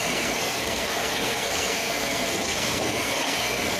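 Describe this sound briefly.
Steady hiss of indoor ice-rink ambience during play.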